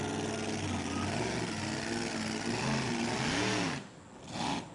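Blown race-boat engine running hard, its pitch swinging up and down as the revs rise and fall. The sound drops away twice, briefly, near the end.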